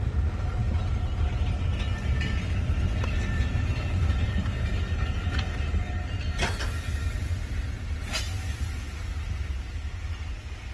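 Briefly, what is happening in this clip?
Rake of West Coast Railways passenger coaches rolling past at close range.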